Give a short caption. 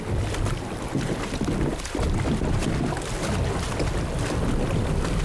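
Water rushing and splashing around a kayak moving down a river.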